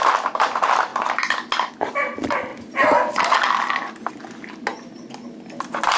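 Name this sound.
dog sniffing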